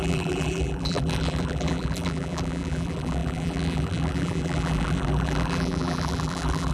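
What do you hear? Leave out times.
Diesel bus engines running close by, a steady low rumble.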